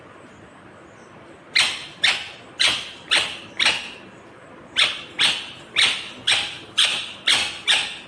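Rose-ringed parakeet (Indian ringneck) giving a series of short, sharp calls at about two a second: five in a run starting about one and a half seconds in, then, after a short pause, seven more.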